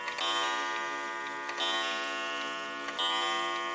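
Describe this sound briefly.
Antique school-house regulator wall clock striking on its gong.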